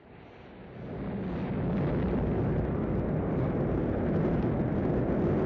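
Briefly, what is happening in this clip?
Rocket launch.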